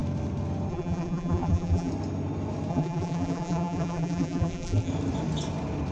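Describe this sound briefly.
Cabin sound of a NABI 45C-LFW city bus under way, its compressed-natural-gas engine running with its note shifting as the bus changes speed.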